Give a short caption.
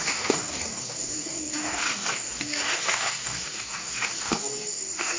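Legs wading through shallow, muddy river water, with irregular sloshing and splashing as feet and a grabbing hand break the surface.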